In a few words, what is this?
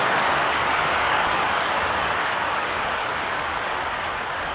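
crowd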